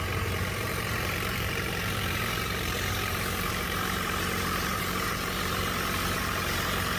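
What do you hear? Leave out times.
Antique farm tractor engine running.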